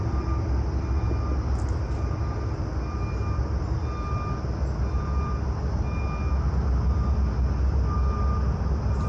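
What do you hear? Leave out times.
Outdoor ambience.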